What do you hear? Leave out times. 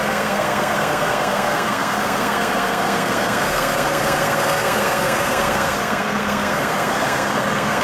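A New Holland four-cylinder turbo diesel running steadily in a backhoe loader while the backhoe boom and bucket are worked.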